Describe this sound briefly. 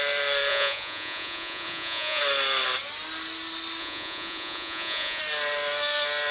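Dremel rotary tool with a small cut-off disc scoring a line along the belly of a wooden lure: a steady motor whine over the hiss of the disc cutting wood.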